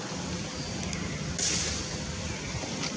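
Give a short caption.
Steady background noise with a low hum, broken by a few short sharp clicks or snaps.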